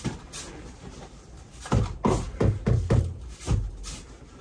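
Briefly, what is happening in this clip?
Hand-work noise of building-site prep: scattered scrapes, clicks and knocks of tools and materials.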